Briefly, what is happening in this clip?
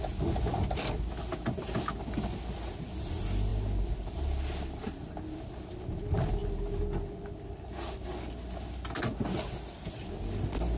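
Car driving, heard from inside the cabin: a steady low engine and road rumble with scattered clicks and knocks.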